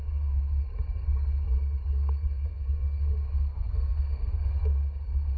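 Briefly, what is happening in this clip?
Mountain bike rolling down stone paving, heard through a GoPro Hero 4 on the bike: a loud, steady low rumble of wind buffeting the camera's microphone, mixed with tyre noise.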